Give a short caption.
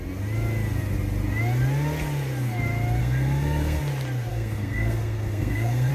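Car's four-cylinder engine heard from inside the cabin, held above idle with the revs slowly rising and falling several times. At these revs it runs smoothly, which the owner calls healthy.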